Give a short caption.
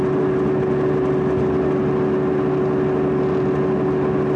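The cabin sound of a 2010 MCI D4500CL coach cruising at highway speed. Its Cummins ISM diesel and Allison B500R automatic drivetrain give a steady drone that holds one pitch, under a constant hiss of tyre and road noise.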